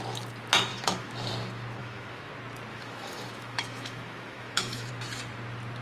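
Metal ladle clinking against a stainless steel soup pot and a ceramic bowl as chicken broth is served: two sharp clinks close together about a second in, then two more, a second apart, in the middle. A steady low hum lies underneath.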